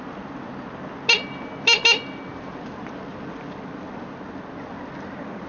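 Three short vehicle horn toots about a second in, one and then a quick double, over steady street traffic noise.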